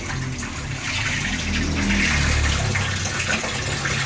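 Vegetable broth simmering in a wok over a portable gas stove: a steady watery bubbling.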